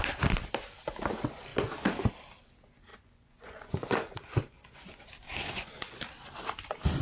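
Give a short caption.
Emoji sticker sheet and red foil gift bag being handled.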